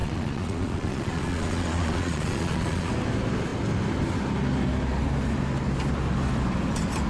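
Steady street traffic noise, with a vehicle engine running close by. A few light clicks come near the end.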